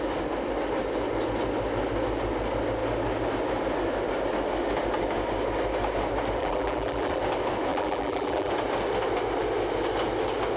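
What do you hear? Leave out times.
Freight train wagons rolling past on jointed track, the wheels clattering steadily over the rail joints.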